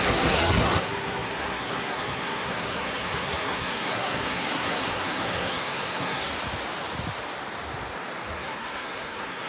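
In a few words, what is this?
ocean surf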